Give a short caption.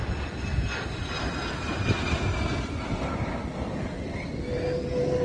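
Military jet flying overhead.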